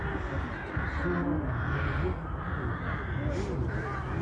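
Crows cawing, a string of harsh caws repeating about once a second.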